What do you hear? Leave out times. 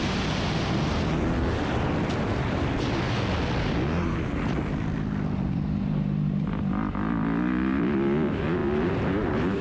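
Yamaha YZ250F motocross bike's single-cylinder four-stroke engine, heard onboard, revving hard and shifting: the pitch climbs and drops again and again as the rider accelerates, shifts and rolls off for turns.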